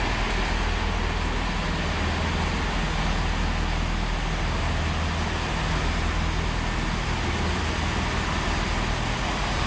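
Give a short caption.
Underfloor diesel engines of a GWR Networker Turbo diesel multiple unit idling at the platform: a steady low rumble that swells and eases slowly.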